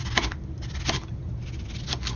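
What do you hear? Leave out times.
Kitchen knife slicing through a beefsteak tomato onto a plastic cutting board.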